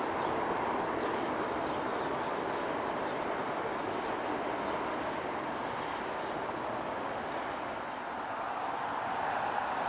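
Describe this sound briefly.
Steady, loud rushing roar of jet airliners and surrounding road traffic, with no distinct events.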